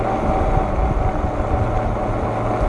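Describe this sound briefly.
Wind buffeting the microphone and fat tires rolling on pavement as the Engwe Engine Pro folding e-bike coasts downhill at about 14 mph, its hub motor in regenerative braking, with a faint steady whine.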